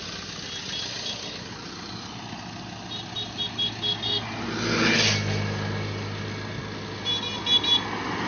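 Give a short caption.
Highway traffic passing close by.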